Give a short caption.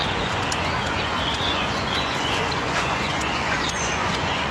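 Birds chirping over a steady rushing outdoor background noise.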